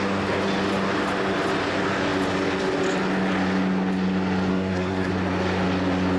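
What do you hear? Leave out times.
Cessna 208 Caravan floatplane's PT6A turboprop at takeoff power through the takeoff roll, lift-off and climb-out.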